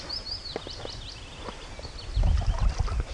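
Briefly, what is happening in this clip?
A small songbird sings a quick run of short, high, sweeping notes.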